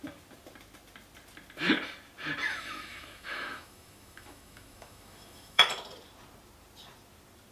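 A man's short breathy chuckle about one and a half seconds in, then a single sharp clink about five and a half seconds in, like a hard object tapping a dish.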